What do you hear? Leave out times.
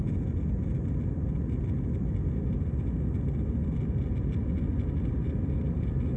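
Airliner cabin noise in flight: a loud, steady low rumble of jet engines and rushing air that does not change.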